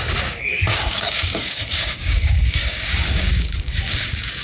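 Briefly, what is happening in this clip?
A heap of small gold-plated RJ45 connector pins rustling and clinking as they are poured from a plastic tub into a plastic container.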